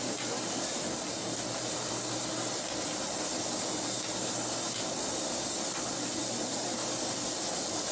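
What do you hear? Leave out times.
Brightstar waterfall firework burning: a row of fountains pouring sparks with a steady hiss.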